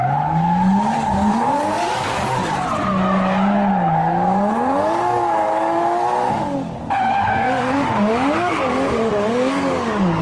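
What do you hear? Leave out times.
Drift cars sliding on tarmac: engines revving hard up and down over a continuous screech of spinning, sliding tyres.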